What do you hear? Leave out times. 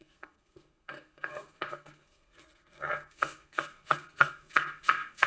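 Kitchen knife chopping a piece of apple on a cutting board: a few scattered strokes.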